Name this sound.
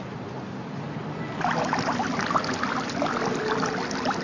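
fountain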